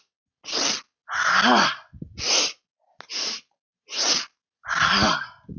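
A woman doing breath-of-joy breathing: three quick, sharp inhales in a row, then one long voiced 'haa' exhale as she flops forward. The cycle runs twice.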